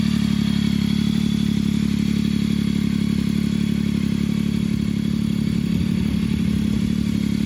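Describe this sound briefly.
Yamaha MT-09 SP's 890 cc three-cylinder engine idling steadily through a Spark aftermarket exhaust with the dB killer removed and a modified airbox.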